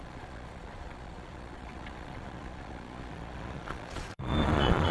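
Steady wind rush and vehicle noise on the microphone. A sudden cut comes just after four seconds, followed by louder road noise carrying a high, steady whine.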